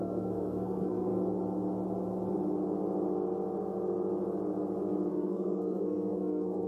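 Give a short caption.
A 36-inch gong played continuously, a dense sustained wash of many overlapping tones at a steady loudness.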